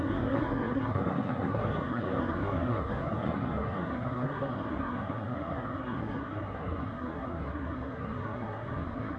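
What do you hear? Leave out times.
Bajaj Pulsar NS 200's single-cylinder engine and exhaust at cruising speed, heard from the rider's position with wind rushing past.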